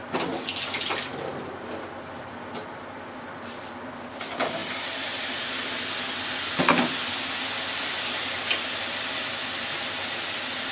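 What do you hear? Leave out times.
Sliced eggplant sizzling as it is stir-fried in a pot.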